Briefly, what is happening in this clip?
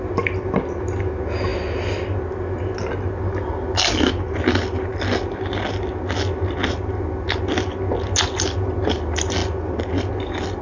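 Panipuri being eaten close to the microphone: crisp puri shells crunching in irregular, sharp bites, with chewing in between.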